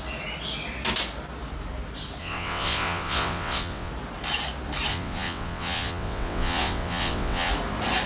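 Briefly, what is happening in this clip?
A screwdriver turning out a screw from the switch cover of an old electric drill motor.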